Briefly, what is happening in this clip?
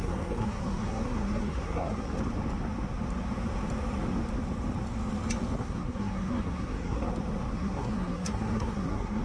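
Wind rush and road noise on a bike-mounted camera's microphone riding at racing speed in a bunch of road bikes.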